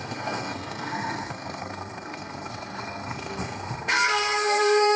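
Engine and road noise from slow-moving vehicles, then about four seconds in a single loud vehicle horn blast, one steady tone held for just over a second.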